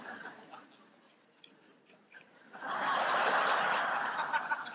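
Audience laughter: a short ripple at the start, then a louder, fuller burst of laughing from about three seconds in. Between the two, a few crisp clicks as holes are cut into the carrot.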